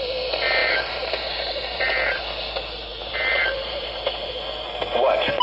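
NOAA weather radio receiver hissing, with three short warbling data bursts about a second and a half apart. This is the SAME end-of-message code that closes a weather alert broadcast. Near the end there is a click and a short beep, and the audio cuts off.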